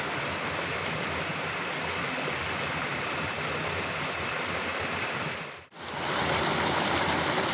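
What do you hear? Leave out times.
Shallow forest stream running and gurgling over rocks, a steady rush of water.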